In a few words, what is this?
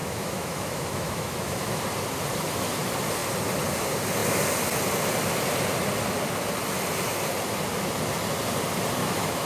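ocean waves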